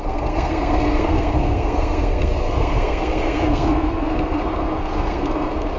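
Mountain bike rolling over interlocking brick paving: a steady rumble of the tyres on the bricks, with wind noise on the handlebar-mounted microphone.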